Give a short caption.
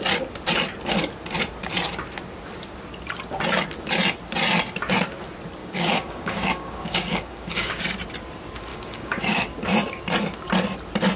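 A cleaver blade scraping the soot-blackened skin of smoked cured pork, cleaning it over a basin of water.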